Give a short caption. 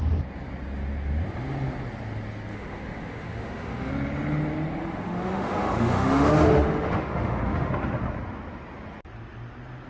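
Supercar engines accelerating hard in several short clips.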